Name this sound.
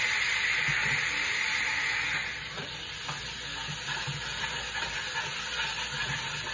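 frying oil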